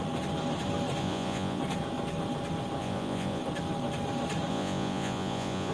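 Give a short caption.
18 HP old stationary diesel engine running steadily, with a fast regular knocking beat, driving a mini flour mill by a flat belt.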